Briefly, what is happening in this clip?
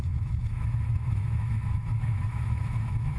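Steady low rumble of a vehicle driving at speed, picked up by a camera mounted low on the outside of the vehicle, close to the road.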